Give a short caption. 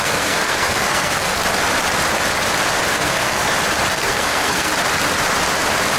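Steady rain falling on leaves.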